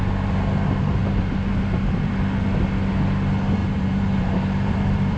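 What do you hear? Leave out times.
2020 Yamaha SMax scooter's 155 cc single-cylinder engine running steadily at cruising speed over a constant rush of wind and road noise.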